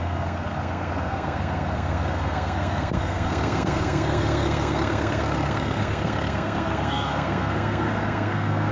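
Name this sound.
truck engine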